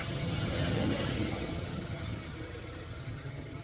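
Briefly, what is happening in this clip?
2017 Hyundai i30 Turbo's 1.6-litre turbocharged four-cylinder petrol engine just after a cold start.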